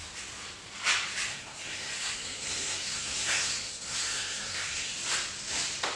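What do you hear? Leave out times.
A person exercising in a push-up plank on a mat.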